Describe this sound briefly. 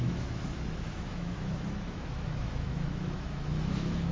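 Busy street traffic: the engines of cars and buses running close by, a steady low rumble, with a couple of short clicks.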